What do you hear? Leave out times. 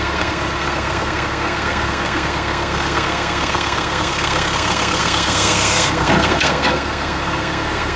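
John Deere backhoe loader's diesel engine running steadily while the backhoe digs.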